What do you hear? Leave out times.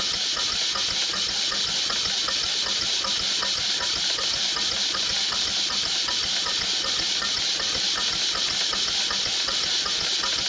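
Model steam engine running on compressed air under Watt centrifugal governor control.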